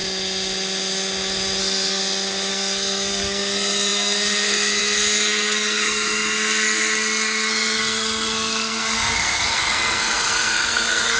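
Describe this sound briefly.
Radio-controlled scale model Robinson R22 helicopter's motor and rotors running.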